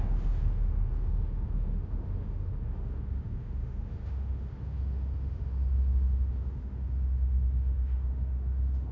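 A low rumble that swells about five and a half seconds in and eases near the end, with a few faint soft touches of gloved hands turning a metal paint can.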